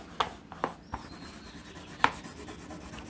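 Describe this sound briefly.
Wax crayon rubbing on paper as a tree is coloured in, quiet, with light ticks scattered through.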